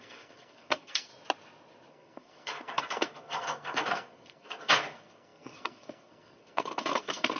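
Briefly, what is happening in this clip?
Hands pulling wires free of a fluorescent light fixture's lampholder connectors: irregular clicks, scrapes and rustling of plastic and wire against the metal fixture housing, with a few sharper clicks.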